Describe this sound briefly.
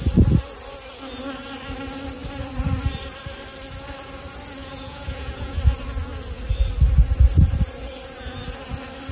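Honeybee buzzing as it forages among rose moss flowers, a faint steady hum, over a steady high-pitched insect trill. A few low rumbles break in.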